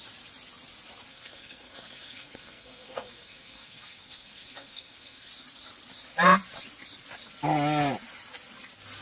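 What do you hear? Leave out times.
Steady high-pitched drone of insects.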